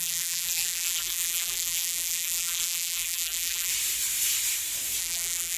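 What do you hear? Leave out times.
A hand-held sponge rubbing freshly applied micro-grain decorative plaster on a wall, spreading and working the wet coat. It makes an even, high, scratchy noise.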